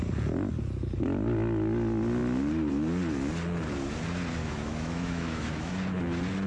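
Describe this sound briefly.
Honda CRF250R motocross bike engine racing at close range.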